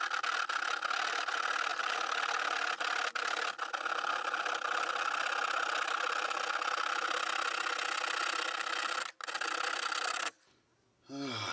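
Hand keyhole saw rasping through the scenery shell of a model railroad mountain in steady back-and-forth cutting, with a few brief breaks; the sawing stops about ten seconds in. Near the end comes a short tone falling in pitch.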